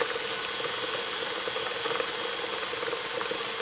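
Electric hand mixer running steadily with a light rattle, its beaters working through a thick batter.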